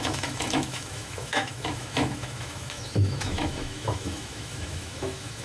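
A ghee-coated paratha frying on a tawa with a low sizzle, while a metal spatula presses and scrapes it, giving scattered clicks and taps. There is a sharper knock about one and a half seconds in and another about three seconds in.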